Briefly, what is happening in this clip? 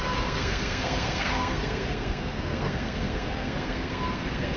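Underground metro station platform ambience: a steady low rumble of station machinery and air.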